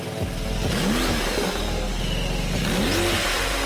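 Porsche 911 GT2 RS's 3.8-litre six-cylinder boxer engine revved twice while standing, each throttle blip rising in pitch and falling back, about a second in and again about three seconds in.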